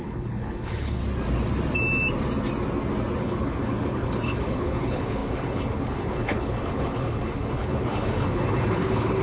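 Gleaner combine harvester running steadily while cutting soybeans: a continuous engine and threshing-machinery drone heard inside the cab.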